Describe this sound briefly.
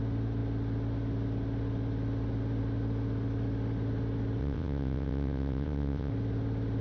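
A Stinson 108 light aircraft in cruising flight: the steady drone of its propeller and piston engine, with wind rushing past.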